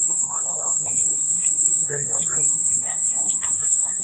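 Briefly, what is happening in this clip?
Steady, high-pitched insect chorus, with faint distant voices now and then.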